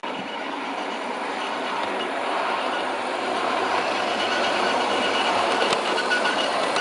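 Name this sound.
model train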